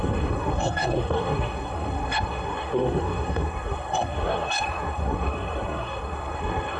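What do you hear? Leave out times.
Whooper swans calling: about eight short, bugling honks come irregularly, several in quick pairs. The uploader takes them for a parent bird's pre-flight calls, signalling the flock that it will soon take off.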